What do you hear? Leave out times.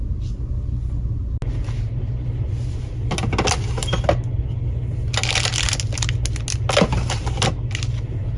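Paper prints, stickers and plastic packaging being handled on a desk: rustling, light taps and clicks, over a steady low hum.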